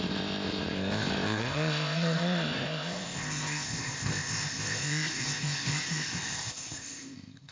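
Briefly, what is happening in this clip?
Gas chainsaw cutting into the trunk of a dead black cherry. The engine pitch repeatedly drops under load and climbs back up as the throttle is worked.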